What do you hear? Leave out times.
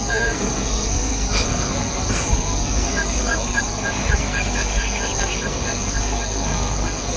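Insects chirring steadily in grassland.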